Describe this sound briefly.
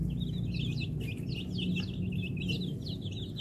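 A flock of young chickens peeping continuously: many short, high cheeps overlapping without pause.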